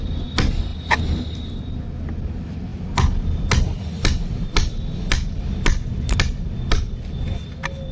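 Steel wood chisel struck repeatedly to drive it into a board and cut out a V-shaped notch: sharp knocks about twice a second, with a pause of about two seconds after the first few strikes.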